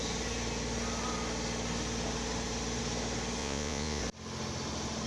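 Sailboat's motor running steadily under way, a constant hum over a low rumble. It breaks off abruptly about four seconds in and picks up again with a slightly different tone.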